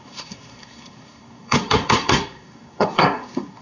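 Sharp hard knocks and clacks of dissecting tools handled against a wooden board: four in quick succession a little under two seconds in, then two more about a second later and a fainter one after.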